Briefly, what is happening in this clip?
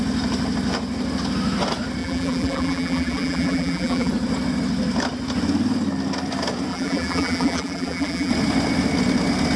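Automatic ATV's engine running steadily as it is ridden along a trail.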